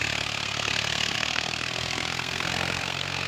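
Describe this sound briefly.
Tractor engine running steadily under load to drive a wheat thresher, with the thresher's high whine slowly rising and falling in pitch over the engine's hum.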